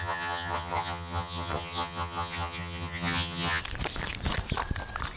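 Young rabbits shuffling in dry straw: scattered rustling and crackling clicks. At the start a pitched animal call of about a second sounds over it, and a shorter, weaker one comes near the end.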